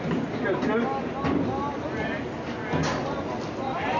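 Indistinct voices of players and spectators calling out during a lacrosse game, with two sharp knocks about a second and a half and three seconds in.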